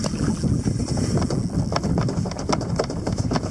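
Wind buffeting the microphone in gusts, with a scatter of irregular sharp ticks throughout.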